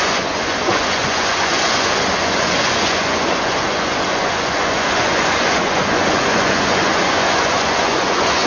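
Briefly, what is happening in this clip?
Lake waves washing in steadily, with a few sharper splashes now and then.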